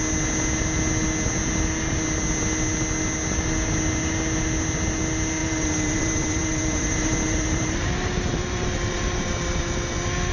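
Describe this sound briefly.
Radio-controlled FPV plane's motor and propeller running at steady cruise, heard from on board over a constant rush of air.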